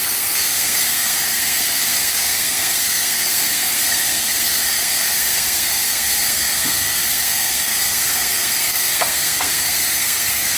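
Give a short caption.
High-pressure washer spraying water in a steady hiss.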